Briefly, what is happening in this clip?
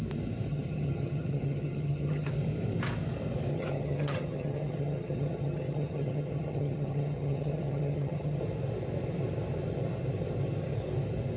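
Home-made foundry furnace's gas burner firing steadily, a deep continuous roar as it melts a crucible of copper rods.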